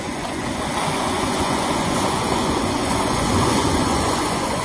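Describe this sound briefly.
Ocean surf breaking against shoreline rocks and washing back.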